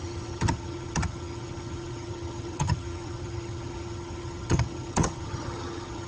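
Six slow, separate keystrokes on a computer keyboard, unevenly spaced, typing out the end of a terminal command; the last is the Enter key that runs it.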